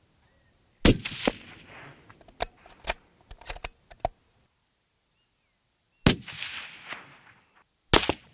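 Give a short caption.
Three shots from a scoped hunting rifle fitted with a sound moderator.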